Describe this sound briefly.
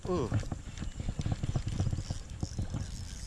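Spinning reel being cranked while a hooked smallmouth bass is played: a steady run of quick clicks and knocks from the turning handle and rotor.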